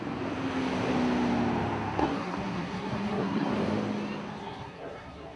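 A car engine running, fading in, holding and then fading away, its pitch dropping a little midway, like a car going past.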